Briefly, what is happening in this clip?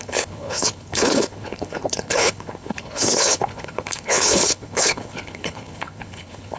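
Close-miked eating.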